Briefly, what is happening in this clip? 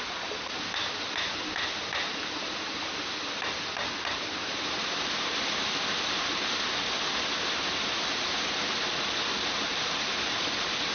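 A large knife chopping into a wooden stick on a plank.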